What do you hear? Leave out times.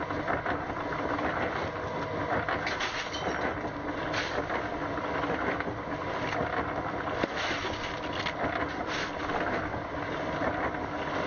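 Small drum concrete mixer running steadily, its motor and turning drum churning a cement, sand and gravel mix. Sharp scrapes and knocks come now and then as more aggregate is shovelled in.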